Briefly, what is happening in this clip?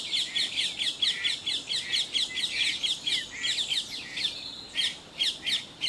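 Small songbirds chirping and twittering.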